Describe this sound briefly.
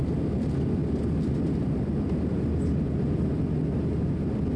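Steady cabin noise inside an Airbus A320 climbing out: a low, even rumble of the jet engines and air rushing past the fuselage.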